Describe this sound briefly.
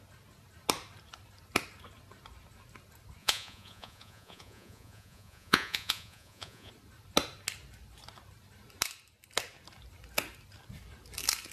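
Side cutters biting into and crushing the thin metal E14 screw base of a small LED filament bulb: a long run of sharp, irregular snaps and crunches, each bite a separate click.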